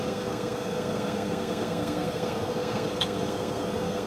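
Steady hum and hiss of running laboratory equipment, with a single light click about three seconds in.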